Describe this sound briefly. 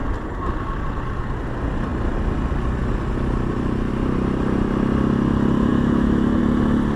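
Janus Phoenix 250's single-cylinder four-stroke engine running while the motorcycle is ridden.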